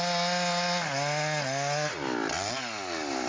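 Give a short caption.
Husqvarna 390 XP two-stroke chainsaw running at high revs while cutting through a teak log. Its engine pitch holds steady for long stretches and dips and climbs back several times as the throttle is eased and reopened between and during cuts.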